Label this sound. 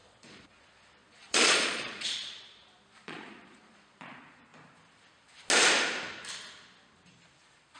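softball bat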